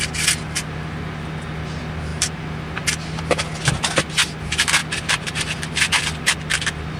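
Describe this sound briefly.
Small steel screws clicking and rattling in plastic parts containers as a hand sorts through them.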